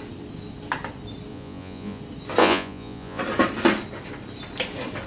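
A few separate knocks and clanks of a metal cooking pot and ladle being handled, the loudest about two and a half seconds in and a quick cluster about a second later.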